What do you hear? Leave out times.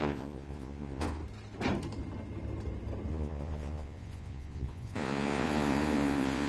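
Rear-loader garbage truck idling.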